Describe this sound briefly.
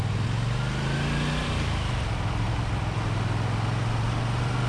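1985 Honda VT250F Integra's 250 cc V-twin engine running on the move.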